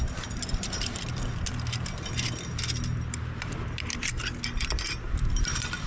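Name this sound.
carabiners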